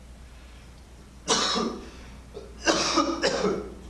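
A man coughing: one cough about one and a half seconds in, then a longer run of several coughs near the end.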